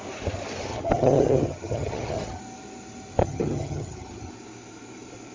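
Vacuum cleaner running with a steady noise, with knocks and bumps from the cleaning. The loudest is a rumbling stretch a little over a second in, and there is a sharp knock about three and a half seconds in.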